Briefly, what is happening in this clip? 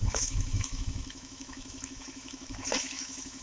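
Chicken gravy simmering and bubbling in a pan.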